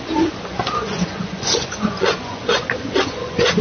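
Fingers mixing cooked rice on a ceramic plate: a faint string of soft, irregular ticks and rubbing.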